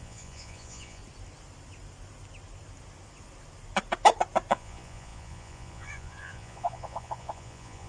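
A chicken clucking: a quick run of about seven clucks about four seconds in, then a fainter run of clucks some three seconds later.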